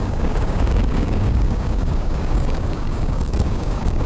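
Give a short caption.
Hurricane-force wind buffeting the microphone: a loud, deep, unbroken rush of wind noise.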